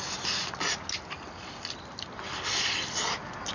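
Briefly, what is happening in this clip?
Close-up eating sounds: chewing and slurping of spicy mala xiang guo noodles and gamjatang pork back bone, with chopsticks clicking against plates and bowls. Several longer slurps stand out among the small clicks.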